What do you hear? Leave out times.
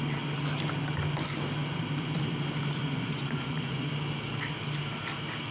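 Eating sounds: a fork clinking and scraping on a ceramic plate of spaghetti, with chewing and scattered small clicks.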